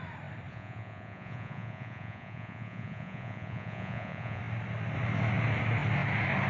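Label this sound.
train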